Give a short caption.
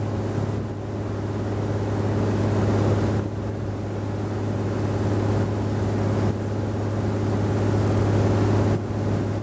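Wooden river boat's engine running steadily under way, a loud, even drone.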